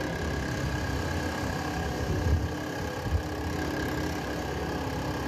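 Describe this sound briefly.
Drill press running steadily as its bit bores into a wooden knife-handle scale.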